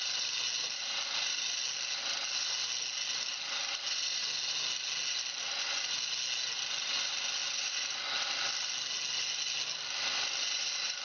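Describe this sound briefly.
Homemade wood lathe running while a hand turning tool cuts a spinning wooden spindle: a steady scraping, shaving noise over a faint motor hum.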